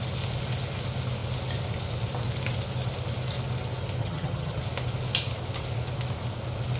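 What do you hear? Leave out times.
Shrimp sizzling in hot oil in a wok: a steady frying hiss over a low hum, broken by a few sharp clicks of metal tongs against the pan as the shrimp are lifted out.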